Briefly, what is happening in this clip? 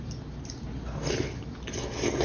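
Chopsticks and a spoon clicking and scraping against ceramic bowls and plates in many separate clinks, with a few short slurps of soup.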